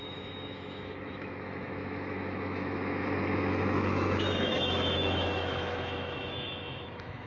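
A utility jeep approaching and passing close by on the road, its engine and tyre noise swelling to a peak about four and a half seconds in and then fading. A few short knocks and bumps near the end.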